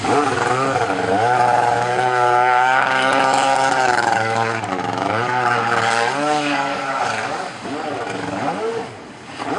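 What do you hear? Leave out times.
Ported Yamaha 701 two-stroke twin of a stand-up jet ski, revving hard and falling back again and again as the ski is thrown around. The sound breaks off and comes back abruptly a few times.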